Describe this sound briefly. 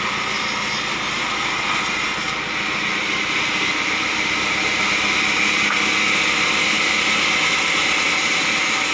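Band sawmill running steadily while it cuts a block of acacia wood: a continuous machine drone with the hiss of the blade in the wood.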